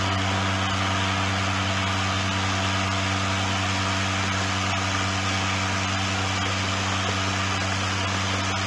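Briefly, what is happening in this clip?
Vibratory bowl feeder sorting plastic medicine bottle caps, running steadily: a constant low hum from the vibrating stainless-steel bowl under a dense, even rattle of caps jostling in the bowl and shuffling single-file up the spiral track.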